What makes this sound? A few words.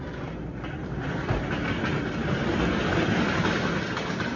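dolly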